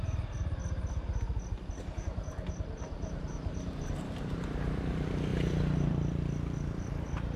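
A low, steady engine rumble that swells a little after the middle. Above it, an insect chirps faintly and evenly, about three times a second.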